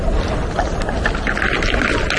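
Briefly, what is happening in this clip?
Dogs chewing and licking jerky treats close to the microphone.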